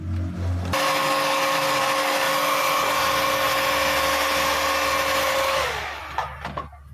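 Electric hot air gun switched on about half a second in, its fan motor running with a steady whine and rush of air, then switched off near the end, the whine winding down.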